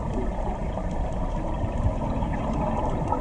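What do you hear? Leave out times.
Scuba diver breathing through a regulator, heard underwater: two long spells of low bubbling from exhaled air, each with a short hiss of an inhale through the regulator, and fainter hisses in between.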